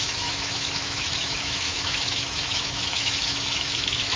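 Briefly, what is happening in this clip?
Coated chicken wings deep-frying in hot oil, a steady sizzle.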